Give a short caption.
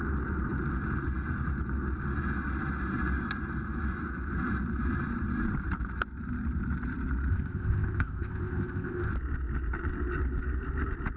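Steady rumble of wind and road noise picked up by a camera mounted low on a moving bicycle riding in city traffic, broken by a few sharp knocks from bumps.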